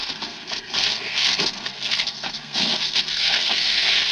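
Water spraying from a hose, an uneven hissing patter that turns into a steadier hiss near the end.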